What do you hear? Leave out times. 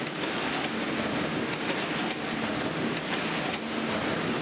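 Print-shop machinery running.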